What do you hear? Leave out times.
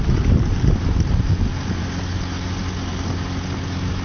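Motorcycle engine cruising with a steady low drone, under wind rushing over the microphone.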